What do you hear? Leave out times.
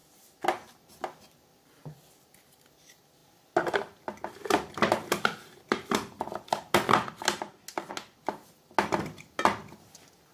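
Plastic knocks and clattering as a food chopper's white plastic top unit is handled and fitted onto its bowl, with no motor running.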